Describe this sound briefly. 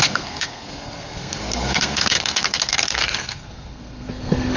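Hard plastic toy car cracking and snapping under a car tire, in several bursts of sharp clicks.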